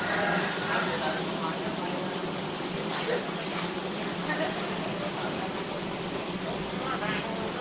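A steady, high-pitched chorus of insects, unbroken and even, with a lower steady hum beneath it.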